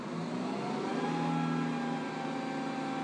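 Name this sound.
truck engine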